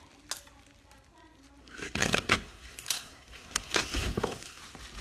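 Black plastic parcel wrapping and packing tape being pulled and torn open by hand: a sharp click about half a second in, then several bursts of crinkling and ripping in the second half.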